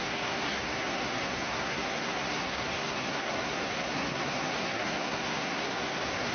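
Sea surf: a steady, unbroken rush of breaking waves.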